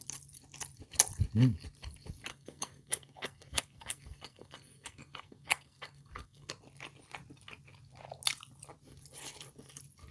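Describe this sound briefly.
Close-miked chewing of fatty pork from kimchi stew: many short wet clicks and smacks of the mouth.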